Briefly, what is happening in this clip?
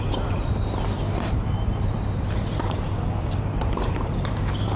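Tennis ball being hit and bounced on a hard court: short sharp racket strikes and ball bounces scattered throughout, with shoe scuffs, over a steady low rumble.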